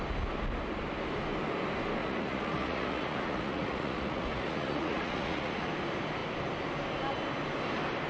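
Boeing 777-300ER's GE90 jet engines running as the airliner taxis, a loud, steady noise with no breaks.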